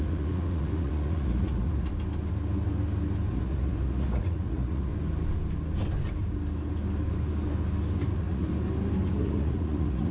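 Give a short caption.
Tigercat 610E skidder's diesel engine running steadily, with a few sharp clanks now and then.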